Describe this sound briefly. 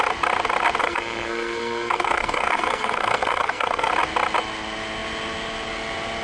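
Distant 20 cc two-stroke petrol engine (Zenoah Titan ZG20) of a large radio-controlled model plane running steadily in flight, a faint even hum.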